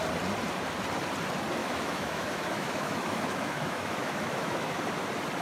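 Shallow rocky river rushing over stones and through small rapids, a steady, even sound of running water.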